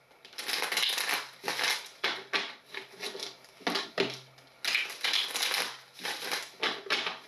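A deck of tarot cards being shuffled by hand: a run of quick riffling, slapping bursts, about two or three a second.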